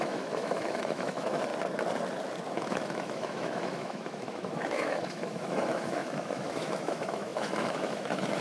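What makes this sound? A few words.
skateboard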